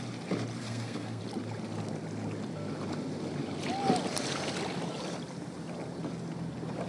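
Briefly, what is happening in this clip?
Choppy sea water slapping and splashing around a kayak, with wind buffeting the microphone. A few sharper slaps stand out.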